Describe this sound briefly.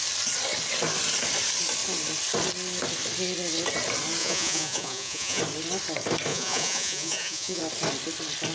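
Diced potatoes and tinda (round gourd) frying in masala in a metal pot, sizzling steadily, while a metal spoon stirs them and scrapes and knocks against the pot with repeated short clicks.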